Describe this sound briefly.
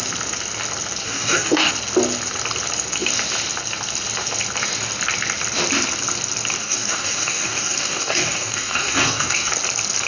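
Hausa potato pieces simmering in a little broth in a steel pan: a steady sizzling, bubbling hiss as the liquid boils down, with occasional sharp pops and clicks.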